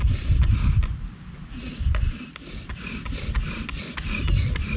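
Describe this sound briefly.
Wooden bow drill being worked to start a fire: the spindle rubbing back and forth against a wooden fireboard in steady, rapid strokes with a faint squeak.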